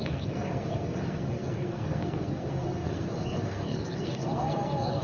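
Outdoor ambience: a steady low background rumble with small birds chirping faintly throughout, a high trill in the second half, and a short wavering call about four and a half seconds in.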